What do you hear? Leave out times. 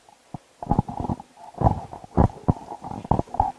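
Handling bumps and knocks on a handheld microphone: irregular thumps.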